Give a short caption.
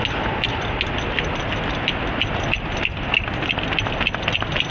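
Steady rush of waterfall water.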